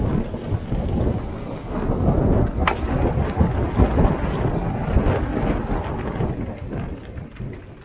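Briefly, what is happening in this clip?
Wind rumbling on the microphone while an electric mountain bike rattles and crunches over loose stones and rocks on a rough descent: a steady, noisy rumble with scattered knocks.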